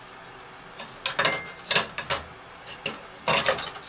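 A small metal spoon scraping and clinking in a stainless steel spice tin and against a pan as cumin seeds are scooped and tipped in: a few short scrapes starting about a second in, and a louder clatter near the end.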